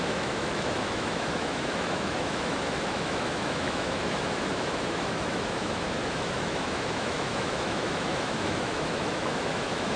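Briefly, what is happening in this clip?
Whitewater rapids of a canoe slalom course rushing steadily, a continuous even roar of churning water.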